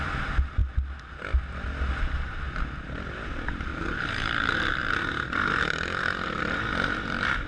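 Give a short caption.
Motocross dirt bike engine revving up and falling back again and again as the rider accelerates and shifts around a dirt track, heard from a helmet-mounted camera, with sharp knocks as the bike hits bumps and lands.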